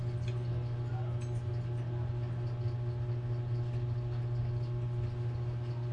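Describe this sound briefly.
Steady low hum.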